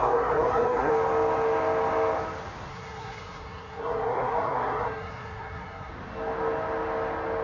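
Union Pacific diesel locomotive's air horn sounding from down the line: a long blast ending about two and a half seconds in, a short blast about four seconds in, and another long blast starting near the end. The long-long-short-long grade-crossing signal.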